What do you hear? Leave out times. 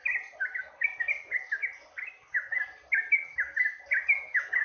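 Yellow-vented bulbul (trucukan) singing long runs of quick, bubbly repeated phrases. It sings in three bouts.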